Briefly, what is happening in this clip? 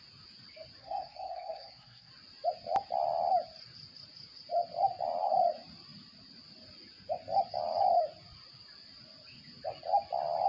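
Spotted dove (tekukur) cooing.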